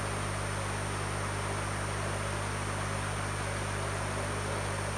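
Running aquarium equipment: a steady low mains-frequency hum with its overtones over an even hiss.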